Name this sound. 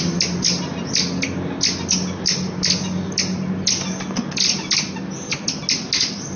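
marmoset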